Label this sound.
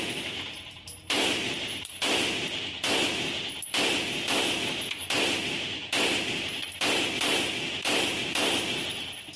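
pistol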